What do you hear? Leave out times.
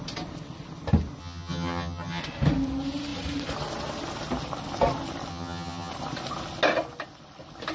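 A pot of meat in stock bubbling on the stove, with a handful of sharp clinks and knocks from pots, lids and utensils.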